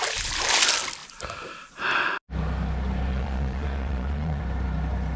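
A released barramundi splashing back into the water beside the boat, with the water noise dying away over about two seconds. About two seconds in, it gives way to the steady low hum of the boat's outboard motor running underway.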